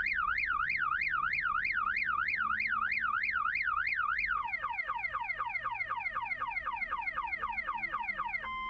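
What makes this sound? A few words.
car alarm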